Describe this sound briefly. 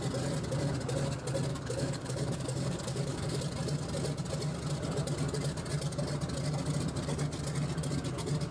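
De Havilland Canada DHC-2 Beaver floatplane's radial engine running close by, with the propeller turning as the plane taxis on the water.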